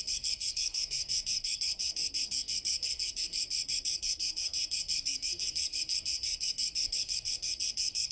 Sound effects > Animals
250710 20h40 Esperaza Gare Trains - Grasshopper up the big tree - MKE600
Sennheiser MKE600 with stock windcover P48, no filter. Weather : Clear sky, little wind. Processing : Trimmed in Audacity.